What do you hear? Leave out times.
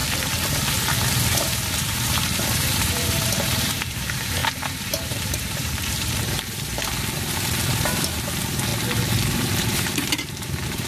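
Vegetables sizzling steadily as they stir-fry in a black iron wok, with a metal spatula scraping and clicking against the pan every so often as they are stirred.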